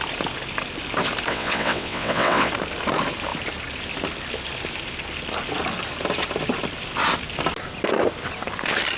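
Scattered soft pats, rustles and clicks of hands coating peeled onions in flour and batter in metal bowls. About eight seconds in comes a louder knock and scrape as a large metal wok is handled onto a wood-fire barrel.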